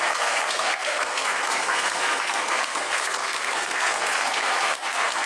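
A church congregation applauding: many hands clapping steadily.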